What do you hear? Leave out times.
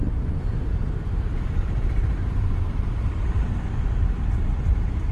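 Road traffic passing: a steady rumble of vehicles.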